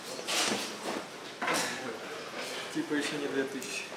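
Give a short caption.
Voices talking in a dressing room.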